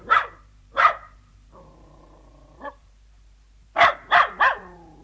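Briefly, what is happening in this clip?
A terrier barking and growling: short, sharp barks at irregular intervals, singly or in quick runs of two or three, with low growls held between bursts of barking.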